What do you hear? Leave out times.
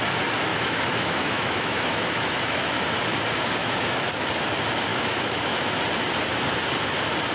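Heavy rain pouring onto flooded ground and pavement.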